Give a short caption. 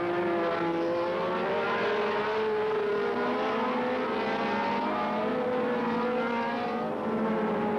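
Several 1970s Formula One racing cars at high revs, their engine notes rising and falling and overlapping as they race past.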